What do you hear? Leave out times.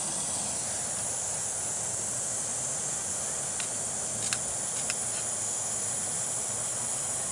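Steady hiss of a gas canister camp stove burning under a kettle of water. A few sharp clicks of a spoon against the metal cook pot.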